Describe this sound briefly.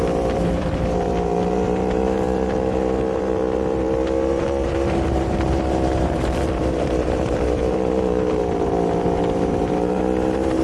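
Aprilia Tuono V4 motorcycle's V4 engine running hard around a race track, its pitch rising and falling as the rider opens and closes the throttle.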